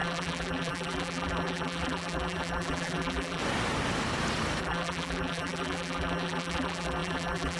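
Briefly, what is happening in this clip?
Steady street traffic noise, a continuous low rumble of vehicle engines with no distinct passes or horns standing out.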